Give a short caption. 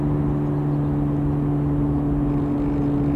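Single piston engine and propeller of a Cessna U206F Stationair flying overhead, a six-cylinder Continental: a steady drone that grows slowly louder.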